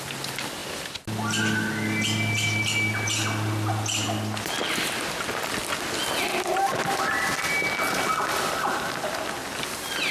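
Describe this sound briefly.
Elk cow mews.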